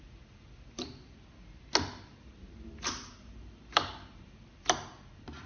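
Fingertips poking into a flat sheet of clear slime, making five sharp, sticky clicking pops about a second apart.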